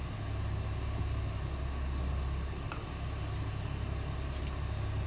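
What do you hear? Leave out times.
Fishing boat's engine running steadily at idle, a continuous low rumble.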